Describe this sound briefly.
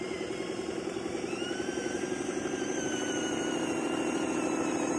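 Motor of a handmade RC truck running.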